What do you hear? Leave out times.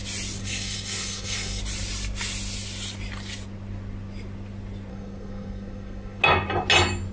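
A paper towel rubbing oil into a wooden knife handle.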